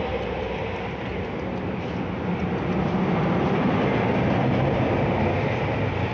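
A steady low mechanical rumble, like a passing vehicle, that swells a few seconds in and then eases off.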